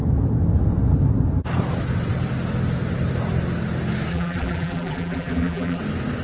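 Low, muffled rumble inside a vehicle cabin, then, after an abrupt cut about one and a half seconds in, steady outdoor traffic noise: a wide hiss with a low engine hum from heavy trucks.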